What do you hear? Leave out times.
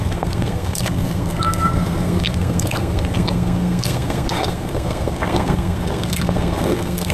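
Close-miked eating sounds of soft, creamy layered crepe cake: wet chewing, bites and mouth clicks scattered through.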